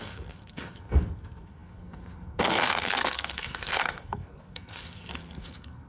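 Sneaker crushing an empty plastic water bottle on concrete: a loud, dense crackle lasting about a second and a half, starting about two seconds in. Before it, a footstep lands on crumpled brown paper with a short crunch; near the end, a foot steps on a plastic bag with lighter crinkling.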